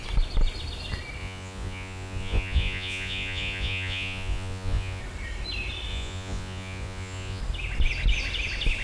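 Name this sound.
animal call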